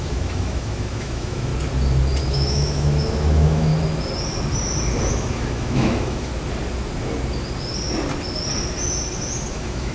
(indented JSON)
{
  "title": "Ibagué, Tolima, Colombia - Bat?",
  "date": "2013-09-03 04:11:00",
  "description": "bat y a room",
  "latitude": "4.43",
  "longitude": "-75.22",
  "altitude": "1162",
  "timezone": "America/Bogota"
}